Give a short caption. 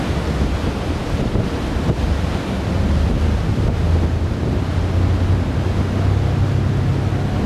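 Fast passenger ferry's churning wake rushing loudly, with wind on the microphone.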